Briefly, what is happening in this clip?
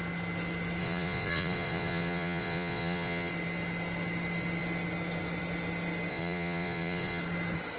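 Steady electrical hum with a thin high whine from the bench's hot-air rework station, running.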